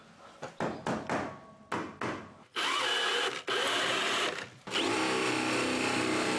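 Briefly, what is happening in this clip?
Cordless drill boring through a wooden shelf with a flat wood bit. It runs in two long bursts.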